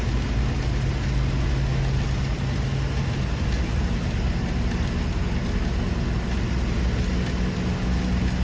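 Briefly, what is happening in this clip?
Bus engine running steadily under road noise.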